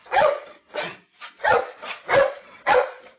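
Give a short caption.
A string of different animal calls.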